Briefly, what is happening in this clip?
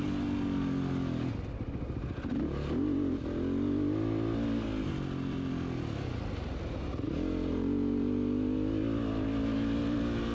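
Race quad's engine running hard through a desert race lap, revs rising and falling with the throttle.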